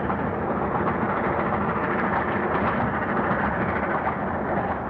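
Steam-hauled express train running: a steady rumble with a faint, continuous clatter.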